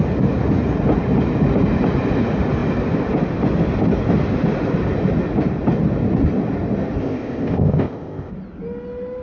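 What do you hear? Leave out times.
Caledonian Railway No. 828 steam locomotive and its coaches passing beneath. The sound is loudest as the engine goes under.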